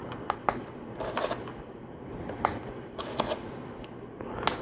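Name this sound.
LEGO bricks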